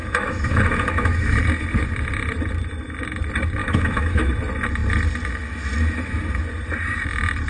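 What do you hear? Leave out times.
1988 Jeep Wrangler YJ's engine running at low revs as it crawls over a rocky trail.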